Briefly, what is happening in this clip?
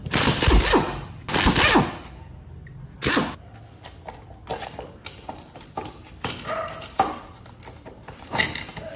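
Hand tools at work on motorcycle parts: a series of short strokes and knocks, irregular in spacing.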